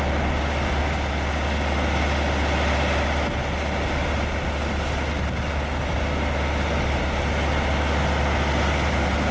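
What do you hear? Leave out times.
Caterpillar 3406 inline-six diesel engine of a 1989 Ford L9000 vactor truck running with a steady, even low drone while the raised hydraulic dump body is lowered.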